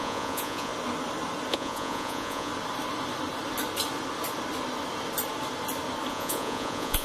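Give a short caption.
Small lead battery parts clicking and clinking irregularly as connectors and terminal posts are set onto the plate straps in a plastic battery case, over a steady background hum.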